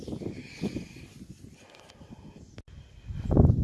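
Wind buffeting a phone's microphone in gusts, with rustling. A loud low rumble builds near the end, after a sudden brief dropout.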